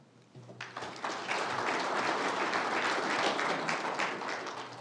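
Audience applauding at the end of a talk. The clapping starts about a second in, builds, then fades, with a single sharp knock just before it ends.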